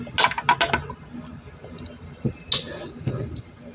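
Small wet clicks and smacks of sauce-covered shellfish being handled and pulled apart by hand: a quick cluster of clicks about half a second in, one sharp click near the middle, then faint soft rustling.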